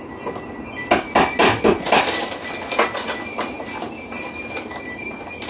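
Small metal hardware being handled: a quick run of sharp clinks and knocks about a second in, then a few scattered taps.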